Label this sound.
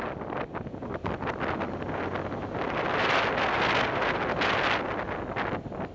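wind noise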